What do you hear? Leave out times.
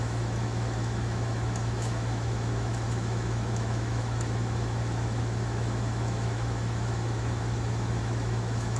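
A steady low hum of running machinery, unchanging throughout, with a few faint light clicks on top.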